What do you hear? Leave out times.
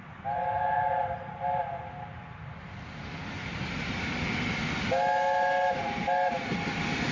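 LNER Class A4 steam locomotive No. 60007 Sir Nigel Gresley and its train approaching and passing.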